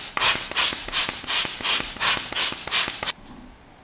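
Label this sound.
air blower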